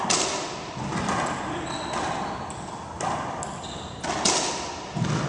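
Racquetball rally: about seven sharp, echoing smacks of the ball off racquets and court walls, the loudest about four and a half seconds in, with a few brief sneaker squeaks on the hardwood floor.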